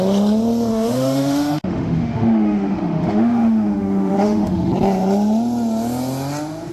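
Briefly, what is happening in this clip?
Race car engines running and revving at a rally start line.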